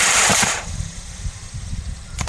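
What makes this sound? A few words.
firecracker rocket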